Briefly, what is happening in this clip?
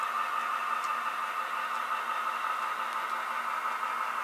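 Model freight train rolling along the layout's track: a steady whirring hum with a few faint light clicks from the wheels, easing slightly as the caboose passes.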